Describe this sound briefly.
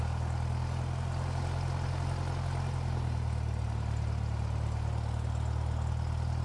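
Cessna 172P's four-cylinder Lycoming engine and propeller running at low taxi power, a loud steady low drone.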